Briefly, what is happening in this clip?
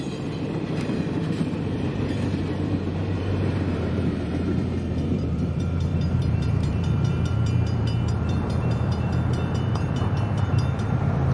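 Horn of a Caltrain MP15DC diesel switcher locomotive blowing several blasts for a grade crossing.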